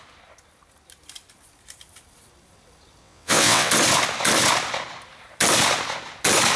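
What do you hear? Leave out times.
A long gun firing in quick succession.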